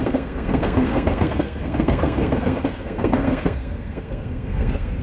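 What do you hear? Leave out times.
GE-built GEU-40 diesel-electric locomotive passing close at speed.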